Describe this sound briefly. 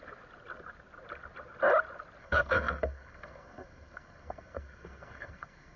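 Water splashing and sloshing against a kayak's hull as it is paddled through a shallow river riffle, with many short splashes and knocks.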